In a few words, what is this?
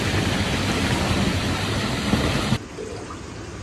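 pool fountain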